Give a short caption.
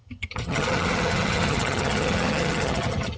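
Quilting machine stitching along a ruler.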